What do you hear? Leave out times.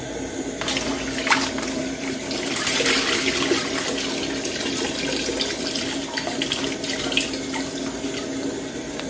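Rice being washed by hand in a basin of water: water sloshing and splashing as the grains are worked and scooped out with a plate.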